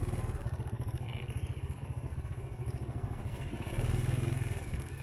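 Motorbike engine running steadily as it rides along, with a louder stretch for about a second, about four seconds in.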